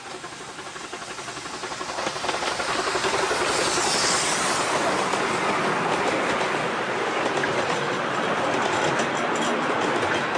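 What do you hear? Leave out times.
Miniature 2-4-2 steam locomotive "Sandy River" running closer and closer.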